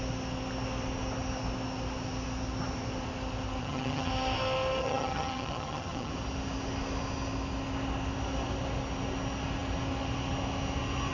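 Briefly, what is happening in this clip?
Electric RC helicopter's motor and rotor running with a steady hum.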